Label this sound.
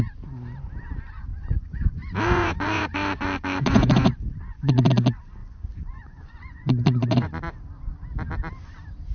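duck call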